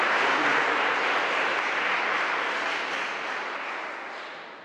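Wedding guests applauding, a steady mass of clapping that fades away over the last couple of seconds.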